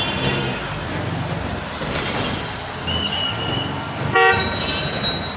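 Street traffic with vehicle horns sounding over a steady road rumble. A thinner high horn holds for about a second around the middle, then a short, loud honk comes about two-thirds of the way in.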